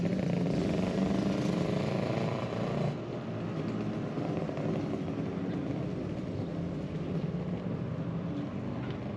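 Motorcycle engine running steadily, louder at first and dropping in level about two and a half seconds in.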